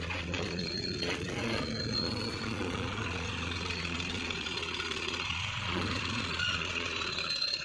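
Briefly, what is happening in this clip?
Fiat 480 tractor's diesel engine running steadily as the tractor is driven.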